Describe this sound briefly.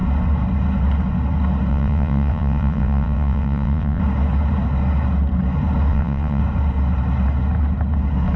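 Steady low wind rumble on the microphone of a camera riding a bicycle fast downhill, with tyres hissing on wet concrete.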